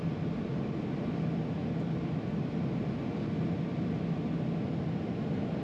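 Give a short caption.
Steady cabin noise of a Boeing 777-300ER in cruise: the low, even rush of airflow and engines heard from inside the economy cabin.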